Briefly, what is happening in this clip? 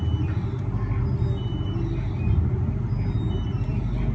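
A homemade magnet-motor rig running, driven by a small 12 V DC starter motor, with shafts carrying stacks of neodymium magnets and a flywheel spinning fast. It makes a steady whirring hum, with brief high squeaks now and then.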